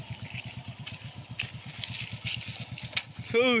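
Motorcycle engine idling with a steady, rapid low beat. A man's voice calls out near the end.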